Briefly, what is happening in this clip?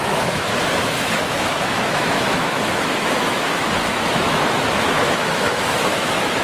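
Ocean surf: waves breaking and washing in as a continuous rushing noise with slow surges.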